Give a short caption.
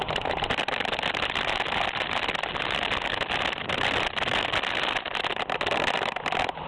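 Steady rush of wind on the microphone with constant rattle and knocks from a Carrera Banshee X mountain bike riding fast down a rough forest dirt trail.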